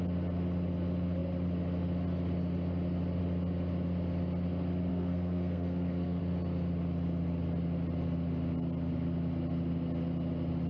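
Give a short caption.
A light aircraft's engine and propeller droning loudly and evenly, heard inside the cockpit in flight.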